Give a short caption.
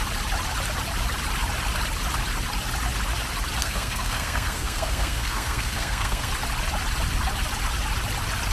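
A park fountain's low dome of water splashing steadily onto its grated basin, an even rush of falling water with a low hum underneath.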